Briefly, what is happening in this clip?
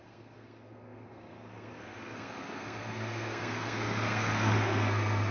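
A motor vehicle passing on the street.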